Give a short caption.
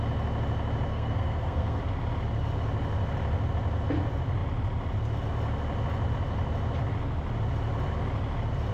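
Wood-Mizer LT50 band sawmill cutting through a log: the mill's engine running steadily under load with a dense hiss of the band blade and sawdust.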